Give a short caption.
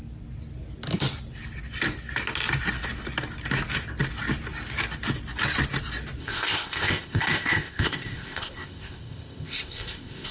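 Small metal hand tools scraping and clicking against a die-cast model truck and its plastic chassis as it is taken apart.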